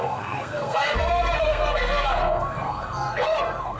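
Police car siren sounding in quick rising and falling sweeps, over the voices of a crowd.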